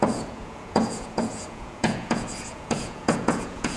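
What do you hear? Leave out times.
Pen strokes on an interactive whiteboard.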